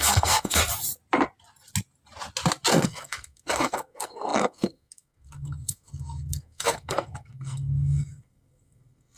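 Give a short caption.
Hands rummaging through and handling a heap of small latex water balloons.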